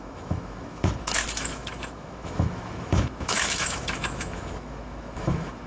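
A football being kicked and bounced: a string of irregular sharp knocks, about six, the loudest about three seconds in, some with a bright clinking ring.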